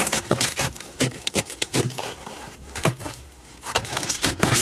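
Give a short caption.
Hands kneading and squeezing a thick slime, giving a loud, dense crackling.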